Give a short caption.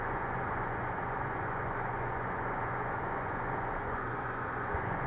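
Steady in-flight cabin noise of a Guimbal Cabri G2 helicopter, its Lycoming four-cylinder piston engine and rotors running at cruise, with a faint steady whine over a low hum.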